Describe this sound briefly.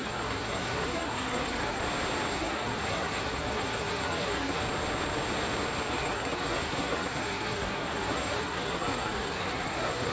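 Wind rushing over the onboard camera of a Bixler 3 RC airplane in flight, with its electric pusher motor and propeller humming underneath and a thin steady high whine.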